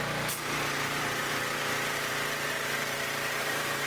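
Gasoline pressure washer engine running steadily under load while the wand sprays water, with a hiss over the engine note; the note shifts briefly about half a second in.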